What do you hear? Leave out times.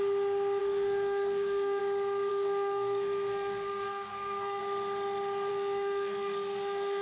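High-speed electric spindle of a multi-spindle CNC wood router whining steadily at one high pitch while its bit routes lettering into a wooden board, with cutting noise underneath.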